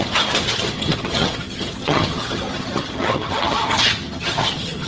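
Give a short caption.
Handling sounds of a cardboard gun box and a padded pistol pouch being opened and a revolver drawn out. Irregular rustles, clicks and light knocks of boxes on a glass counter, with a sharper knock late on.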